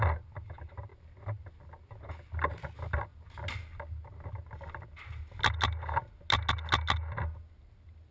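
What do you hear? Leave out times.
Paintball markers firing in several bursts of rapid sharp pops, over a steady low rumble.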